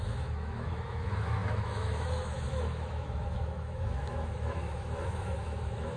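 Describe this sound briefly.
Vehicle driving: a steady engine and road rumble, with a faint wavering whine above it.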